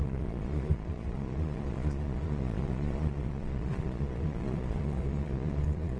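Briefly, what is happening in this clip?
Airbus A320 engines running steadily with a low hum as the airliner taxis after landing, heard inside the cabin as a constant roar with two steady humming tones.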